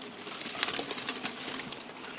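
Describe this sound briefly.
Flying fish poured from a plastic crate onto a tiled counter: a rush of wet fish sliding and slapping onto the tiles, with knocks from the crate.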